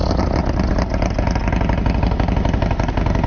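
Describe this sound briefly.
Harley-Davidson Milwaukee-Eight V-twin engine revving hard while the rear tyre spins in a burnout.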